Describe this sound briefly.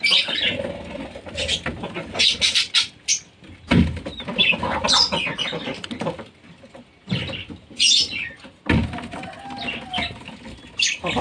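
Budgerigars chirping and squawking on and off in short, high calls, with a couple of sharp knocks.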